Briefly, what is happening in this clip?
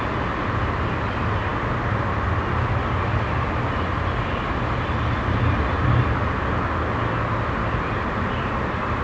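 Steady outdoor background noise: a low hum under an even hiss.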